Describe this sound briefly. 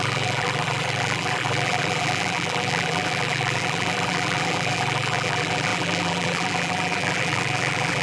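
Small stationary diesel engine running steadily, driving a coffee pulper.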